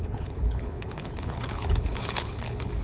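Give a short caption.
A paper sandwich wrapper crinkling and rustling as it is handled during eating, with several low thumps, over the low steady rumble of a train carriage.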